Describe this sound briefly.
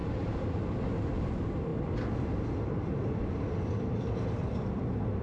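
Passenger train carriage running along the track: a steady, loud rumble of wheels and carriage, with a few faint clicks.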